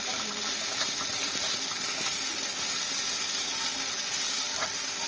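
Shredded cabbage, carrots, capsicum and chicken sizzling steadily in a frying pan as they are stir-fried with a silicone spatula, with a few faint scrapes of the spatula.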